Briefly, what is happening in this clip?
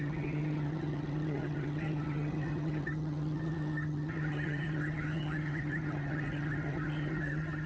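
Engines of parked fire apparatus running at a constant drone, with faint voices in the background.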